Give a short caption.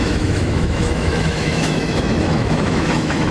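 Freight train of containers and highway trailers on flatcars rolling past close by, a steady loud rumble with the wheels clicking over the rail joints.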